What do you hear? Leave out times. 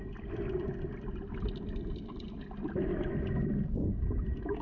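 Underwater sound picked up by a camera in a waterproof housing: muffled rushing and sloshing of water with a steady low hum and some crackling.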